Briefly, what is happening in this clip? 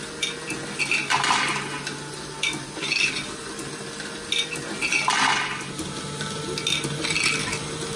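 LEGO Great Ball Contraption module running: a small electric motor and gear train hum steadily while plastic balls rattle and clatter through the machine.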